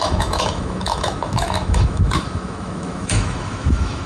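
Light clicks and clinks of a fork against a glass olive jar and a plastic plate, with a sharper single click about three seconds in.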